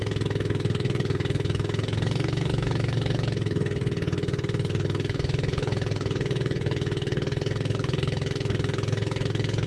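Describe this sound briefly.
Engine of a motorized outrigger boat running steadily under way, with water rushing and splashing along the hull and outrigger.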